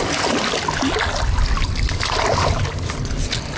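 A small largemouth bass being reeled up to the boat: water splashing and sloshing, with scattered sharp clicks.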